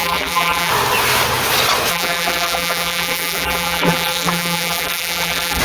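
A small honeybee colony, just uncovered, buzzing steadily; the beekeeper takes the noise for the bees being stirred up and a little angry. A few sharp clicks sound over the buzz, the loudest about half a second in.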